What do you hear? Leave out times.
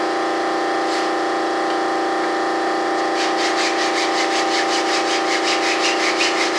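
Electric belt sander running with a steady motor hum while wood is pressed against the belt, making a dense, fast rasping.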